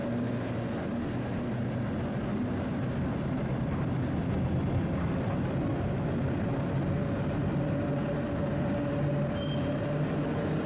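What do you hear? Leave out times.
A London Underground battery locomotive hauling a train of wagons slowly along a tube station platform. It makes a steady rumble with a constant whine over it.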